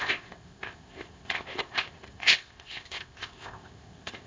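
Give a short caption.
Small cardboard gift box being opened and handled: a run of sharp clicks and taps with light rustling.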